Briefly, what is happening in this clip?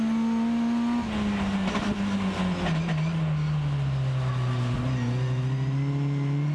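Mitjet race car's engine heard from on board at racing speed.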